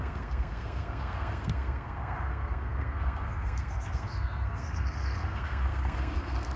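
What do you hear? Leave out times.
Field ambience.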